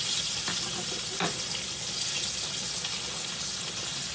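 Flour-dusted chicken legs frying in hot oil in a pan, a steady crackling sizzle, with one sharp knock about one and a half seconds in. The oil is running too hot: the legs are browning fast.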